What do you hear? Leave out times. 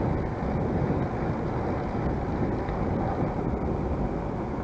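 Wind rushing over the microphone of a camera on a moving bicycle.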